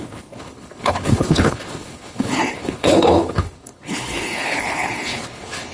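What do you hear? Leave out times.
Irregular clicks, knocks and scrapes of a hand wrench and the plywood table top as the bolts holding the top to the drill press table are snugged down.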